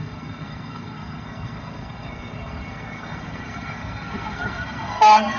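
Peterbilt semi truck's diesel engine running as it approaches, slowly growing louder, then one short, loud toot of its air horn near the end as it draws alongside.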